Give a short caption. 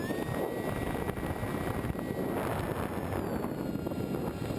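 Electric motor and propeller of an EPP-FPV foam model plane whining as heard from the onboard camera.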